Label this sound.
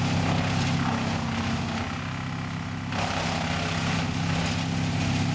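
wood chipper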